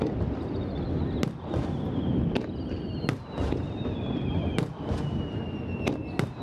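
Aerial fireworks shells bursting in a string of sharp bangs, roughly one or two a second, over a constant low rumble, with thin high whistles sliding slowly down in pitch.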